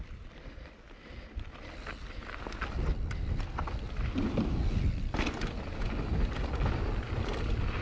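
Wind buffeting the action camera's microphone and the rumble and rattle of a mountain bike rolling down a dirt trail, growing louder as it gains speed. Scattered clicks of the bike over bumps, with a sharp knock about five and a half seconds in as it rolls over a wooden ramp drop.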